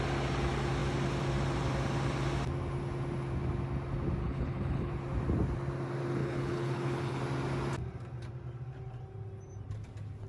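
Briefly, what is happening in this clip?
John Deere S660 combine's diesel engine running steadily with a constant hum.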